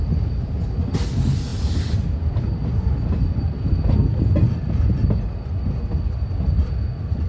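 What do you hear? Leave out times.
Passenger train rolling along, heard from on board: a steady low rumble of wheels on rail with a thin high squeal held throughout.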